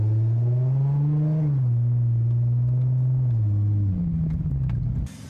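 Nissan 350Z's V6 engine heard from inside the cabin while driving under throttle: the engine note climbs, drops about one and a half seconds in, holds steady, then rises again. About five seconds in it gives way abruptly to much quieter street noise.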